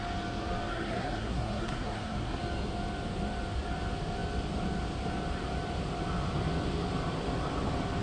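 115-series electric train approaching: a steady running rumble that grows slowly louder, with a constant high-pitched tone held throughout.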